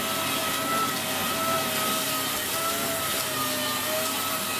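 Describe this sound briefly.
Dyson Big Ball Animal cylinder vacuum cleaner running as its floor head is pushed over carpet: a steady rush of air with a motor whine that wavers slightly in pitch.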